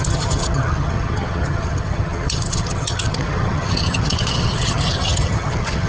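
Fillet knife cutting through a large mahi-mahi: wet squishing with scattered small clicks and crackles, and one sharper click about two seconds in, over a steady low rumble.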